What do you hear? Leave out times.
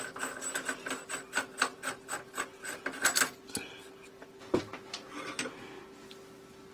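Metal-on-metal handling of an ER32 collet chuck: a hook spanner works the collet nut loose, and the nut is spun off its threads in a quick run of clicks and scrapes.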